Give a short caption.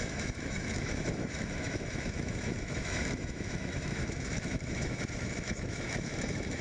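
Suzuki GSF600 Bandit's inline-four engine running steadily while riding along, heard through wind and road noise buffeting the bike-mounted microphone.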